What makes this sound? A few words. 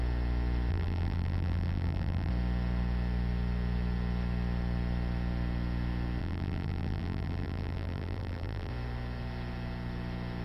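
mains hum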